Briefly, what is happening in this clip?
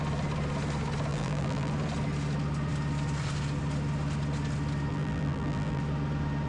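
Tractor engine running steadily under load while its mulcher shreds dense, woody blackberry brambles.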